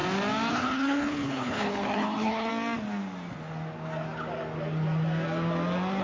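Cars' engines accelerating hard off a drag-race launch. The pitch rises, then drops at upshifts about one and a half and two and a half seconds in.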